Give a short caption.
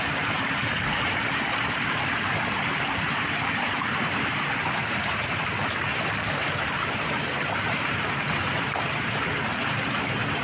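Decorative fountain jets splashing steadily into a shallow basin: water pouring down from a bell-shaped jet and thin arcing streams falling into the pool.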